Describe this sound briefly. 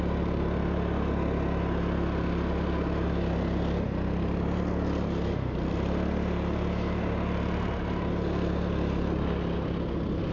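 Motorized snowboard's small petrol engine running steadily under way, its pitch dipping and rising slightly now and then.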